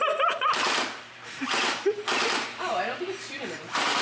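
Electric toy blaster firing on automatic in three short rattling bursts, mixed with voices and laughter.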